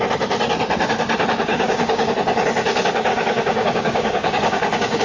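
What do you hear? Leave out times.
Steam locomotive hauling a passenger train, working hard with a rapid beat of exhaust, growing louder as it approaches.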